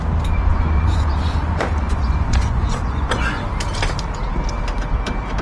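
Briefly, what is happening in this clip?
Socket ratchet being worked on the front-suspension knuckle bolt.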